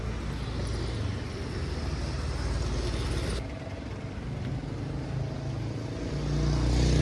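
Street traffic with a steady low rumble. A motor vehicle's engine draws near and passes close, loudest near the end.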